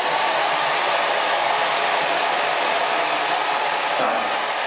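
Brock HD8501RD hair dryer running steadily: a continuous rush of blown air over its fan motor, with a brief change in its sound a little after four seconds in.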